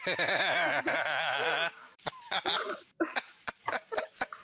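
Person laughing: a long laugh whose pitch wavers quickly up and down for about two seconds, then a run of short, sharp laugh bursts.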